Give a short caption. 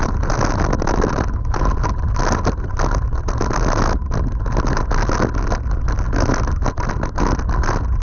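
Wind rumbling on the microphone, with the constant rattling and knocking of a 2011 Giant Trance X0 full-suspension mountain bike riding over a rocky trail.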